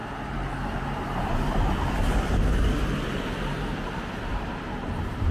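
A pickup truck drives past on the street. The engine and tyre noise grows louder, peaks a little under halfway through, then fades as it moves away.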